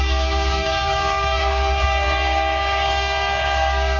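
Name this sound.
train horn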